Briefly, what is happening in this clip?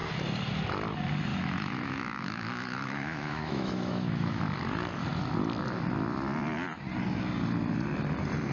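Motocross dirt bike engines revving hard and dropping off as bikes race past on the track, the pitch climbing and falling repeatedly with each acceleration and gear change.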